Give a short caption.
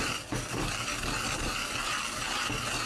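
Wooden pestle grinding sesame seeds round a ridged ceramic suribachi mortar.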